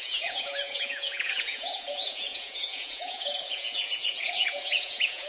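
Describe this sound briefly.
Many wild birds singing and calling at once in a dense chorus of high chirps and trills, with lower notes repeating underneath.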